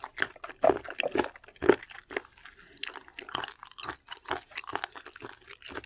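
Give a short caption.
Close-miked chewing of firm raw shellfish sashimi: crunchy, wet bites and mouth clicks in quick succession, with a couple of brief pauses.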